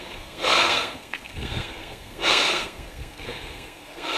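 A person breathing hard close to the microphone: three heavy breaths, each about half a second long, spaced almost two seconds apart.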